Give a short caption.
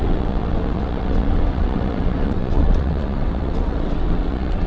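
Steady road and engine noise inside a small car's cabin while cruising on a highway: a deep, even rumble of tyres and engine.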